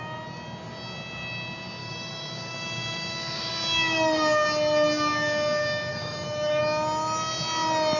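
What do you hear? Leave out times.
Radio-controlled model airplane's small propeller engine running as it flies overhead: a steady, high whine whose pitch wanders up and down.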